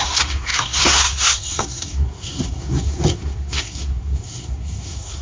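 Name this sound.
paper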